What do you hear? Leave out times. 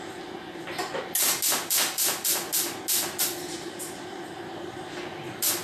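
Argon (TIG) welding on stainless-steel tubing.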